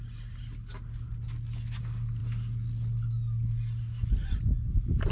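Spinning fishing reel cranked in short spells, a high gear whir, while a hooked fish is fought on rod and line. A steady low hum runs underneath, and irregular low thumps come in the last second or so.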